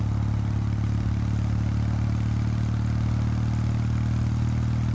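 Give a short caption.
Exhaust note of a 2019 Kawasaki W800 Street's air-cooled 773 cc parallel-twin engine through its stock exhaust, running steadily while the bike cruises. The note is low and even and holds nearly constant pitch.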